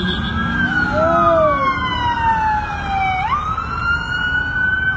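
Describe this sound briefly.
Police car sirens wailing as cruisers pass in pursuit.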